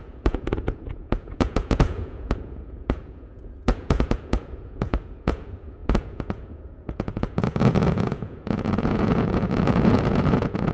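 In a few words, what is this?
fireworks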